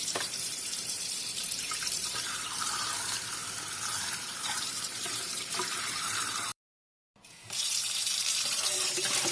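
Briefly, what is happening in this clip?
Tap water running steadily into a sink and splashing over hands and small fish being rinsed.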